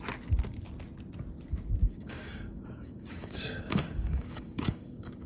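A stack of Upper Deck hockey trading cards being flipped through by hand: faint, scattered slides and ticks of card against card.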